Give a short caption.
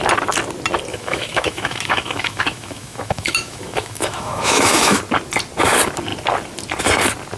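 Close-miked eating of saucy instant ramen noodles.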